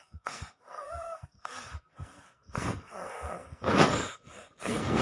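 A toddler's short, breathy huffs and snorts close to the microphone, about eight quick breaths in a row, the loudest about three and a half seconds in.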